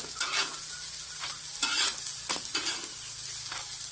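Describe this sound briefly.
Pupusas cooking on a hot comal, sizzling steadily with irregular crackles and pops.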